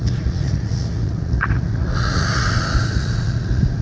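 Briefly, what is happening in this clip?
Steady low outdoor rumble with wind buffeting the phone's microphone.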